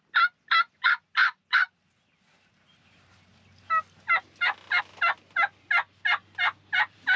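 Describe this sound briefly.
Turkey hen yelping made on a mouth diaphragm call.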